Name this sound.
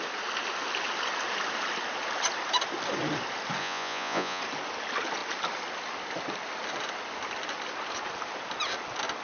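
river water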